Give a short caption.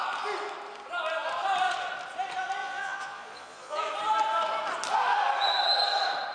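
Several men's voices talking and calling out, echoing in a large sports hall, with scattered sharp knocks.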